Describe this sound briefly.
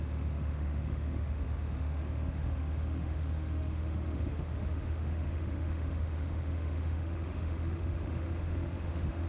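Deutz-Fahr C7206 combine harvester running steadily while harvesting wheat: a deep, even engine hum under the constant noise of its threshing and header machinery.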